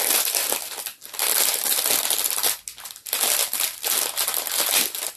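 Plastic bag of a diamond painting kit crinkling as it is opened and its contents handled, in uneven spells with two brief pauses.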